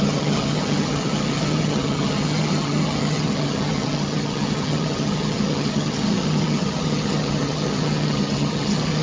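Steady mechanical hum of the forge's blower running throughout. A few faint crackles come in the second half as the hot 1095 high-carbon steel blade is dipped into quench oil and the oil flares.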